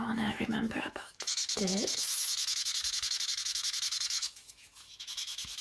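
Marker pen scribbling rapidly back and forth on paper held on a clipboard, a steady scratchy rasp that runs for about three seconds and stops sharply before the end.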